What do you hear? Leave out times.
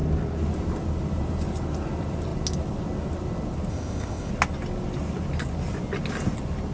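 A person chewing a mouthful of frosted cinnamon roll with the mouth closed.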